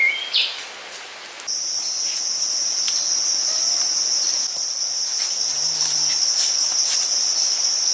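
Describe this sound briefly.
Forest ambience.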